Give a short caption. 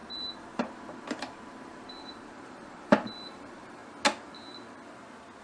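Scattered knocks and clicks of kitchen utensils at irregular times.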